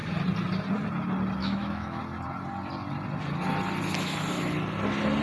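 A motor vehicle's engine running: a steady low hum that drifts slightly up and down in pitch, with a faint higher whine about three and a half seconds in.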